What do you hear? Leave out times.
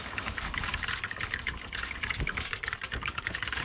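Portable belt-driven concrete mixer running, with concrete mix and gravel tumbling in its steel drum as a dense, steady rattling clatter over the low drone of its motor.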